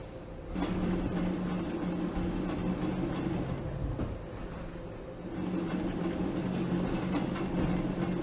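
Conveyor-belt machinery running with a steady low hum and rattle. It starts about half a second in, eases off briefly midway, and picks up again.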